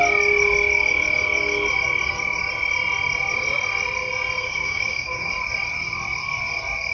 Rue Alsace Corre, Cilaos, Réunion - 20200313 210126 hystérie électorale CILAOS
hystérie électorale CILAOS ÎLE DE LA RÉUNION, enregistrée au smartphone.